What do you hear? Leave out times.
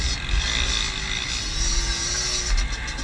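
Small 50cc moped engines buzzing at high revs through a race, the pitch rising and falling as the throttle changes, with wind rumble on the microphone.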